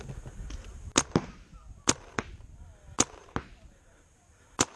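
Paintball markers firing: about seven sharp single pops in loose pairs, roughly a second apart.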